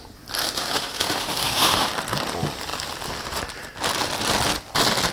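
Plastic packaging bag crinkling as it is handled, starting just under half a second in and going on with brief pauses.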